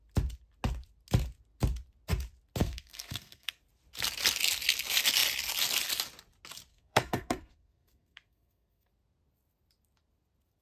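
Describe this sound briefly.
Small plastic pick chipping and scraping into a crumbly yellow 'GOLD' bar block, which cracks and crumbles onto a paper plate.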